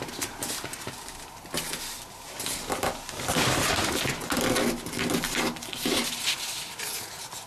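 A sheet of printer paper rustling and crinkling as it is folded and creased by hand, in short, irregular scrapes.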